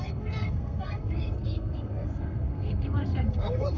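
Steady low road and engine rumble inside a moving car's cabin, with voices over it.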